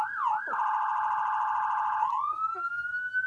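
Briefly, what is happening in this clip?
Siren cycling through its tones over and over: a long falling wail, a fast warbling yelp, a steady stretch.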